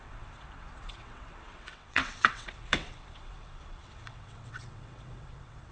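Gloved hands handling a steel plate and cotton ball in a plastic tray while applying cold blue. Three sharp clicks come within about a second, near the middle, with a few faint ticks around them over a low steady hum.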